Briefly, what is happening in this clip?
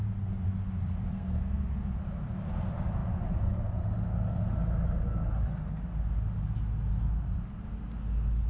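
City street traffic: a continuous low rumble of passing vehicles.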